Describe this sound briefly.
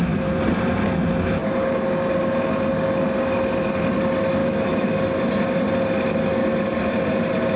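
Pasta extruder running, its motor making a steady hum with one constant tone as it presses ruffled pasta through a bronze die.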